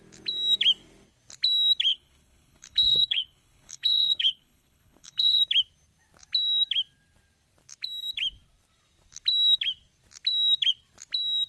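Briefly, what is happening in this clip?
Ashy tailorbird (prenjak) singing.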